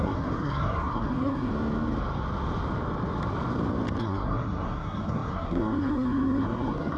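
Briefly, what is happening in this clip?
KTM 300 two-stroke enduro motorcycle engine under way on dirt singletrack, revving up and down over and over as the throttle is opened and closed through the turns.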